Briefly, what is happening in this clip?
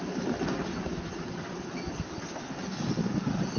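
Komatsu PC200 hydraulic excavator digging in rock: its bucket scrapes and rocks knock and clatter against each other over the steady diesel engine.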